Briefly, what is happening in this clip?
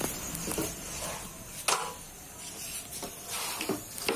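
Yufka flatbread being handled and turned on a hot sac griddle.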